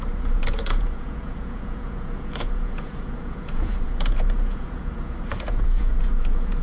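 Scattered clicks of a computer keyboard and mouse, with a dull low thump about five and a half seconds in.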